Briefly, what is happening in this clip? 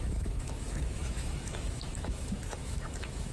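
Tabby cat grooming a person's hair: its rough tongue rasps through the hair in quick, irregular scratchy licks, over a steady low rumble.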